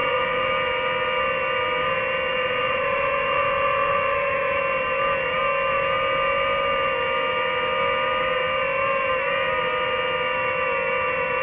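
DJI FPV drone's motors and propellers running: a steady whining hum made of several tones that waver slightly in pitch, with no break.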